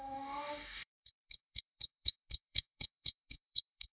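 A drawn-out voice-like sound in the first second, then a clock ticking sharply and evenly, about four ticks a second.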